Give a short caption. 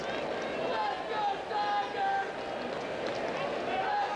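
Ballpark crowd chatter, with the voices of individual fans calling out now and then over the general noise of the stands.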